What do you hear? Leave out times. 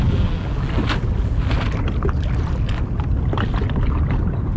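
Wind buffeting the microphone and small waves slapping against a Sea-Doo jet ski's hull, with many short splashy knocks over a steady low rumble.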